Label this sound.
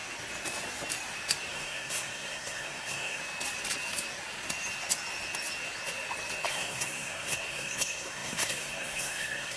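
knife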